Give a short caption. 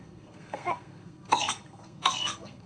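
Baby coughing while being spoon-fed puree.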